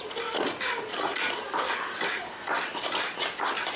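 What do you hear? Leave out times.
Fresh coconut half scraped by hand against a coconut grater: a quick, irregular run of scratchy scraping strokes as the white flesh is shredded.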